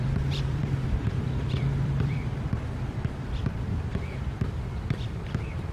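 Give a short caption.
Soccer ball juggled on one foot.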